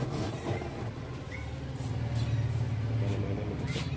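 An engine running steadily with a low, rapidly pulsing hum, growing louder about two seconds in.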